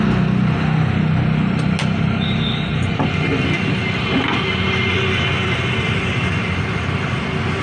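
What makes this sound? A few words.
vehicle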